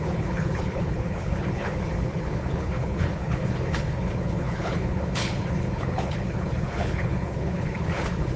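Steady low rumbling noise of a commercial kitchen's cooking equipment under a pan of stir-frying pork, with scattered light clicks and a brief rustle of a handled paper sheet about five seconds in.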